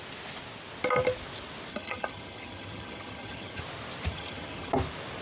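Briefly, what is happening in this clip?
Machete chopping and splitting wooden sticks against a log: irregular sharp knocks, some in quick runs of three or four. A steady high insect drone runs underneath.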